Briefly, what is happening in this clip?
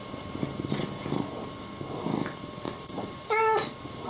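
Domestic cat purring softly under light rustling of fur and bedding.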